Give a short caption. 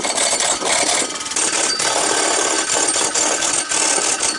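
A hand-held turning tool cutting into a large log spinning on a wood lathe: a continuous rough scraping hiss of wood being cut, full of rapid, irregular clicks and rattles.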